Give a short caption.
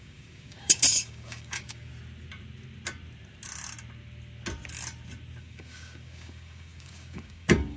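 Brake caliper bolt screeching as it breaks loose under a ratchet.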